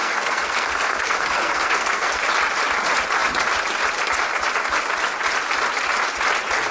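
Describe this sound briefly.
Audience applauding: steady, sustained clapping from a large crowd.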